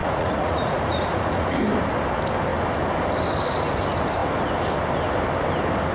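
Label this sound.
songbird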